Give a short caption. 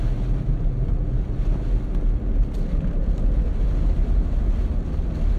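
Hurricane wind buffeting the microphone: a loud, steady low rumble, mixed with the engine and road noise of the vehicle driving through the storm.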